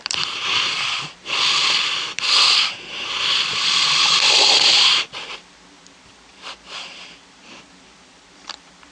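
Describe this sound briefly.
Broom sweeping.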